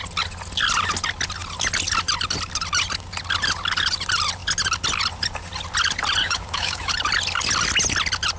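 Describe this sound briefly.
Water splashing and pouring: a continuous rush packed with many small irregular splashes.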